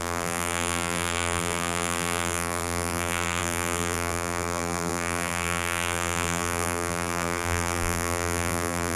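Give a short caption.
Handheld butane mini torch burning with a steady hissing rush as its flame melts a polyethylene welding rod onto a cracked plastic tank.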